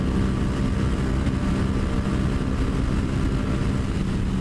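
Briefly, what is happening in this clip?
Yamaha XSR700's parallel-twin engine running through a Yoshimura exhaust under load at speed.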